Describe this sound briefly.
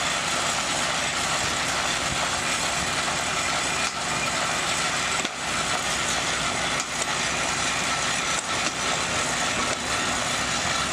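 Portable gasoline-powered rail grinder running steadily at high speed on the rail, with a truck engine idling underneath.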